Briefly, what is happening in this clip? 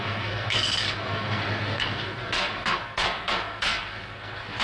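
Mallet blows on a wooden planer block laid over lead type in a steel page form, planing the type down level.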